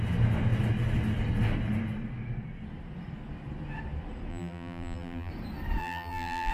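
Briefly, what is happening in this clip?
Hiroshima Electric Railway 700 series tram running, heard from inside its rear cab.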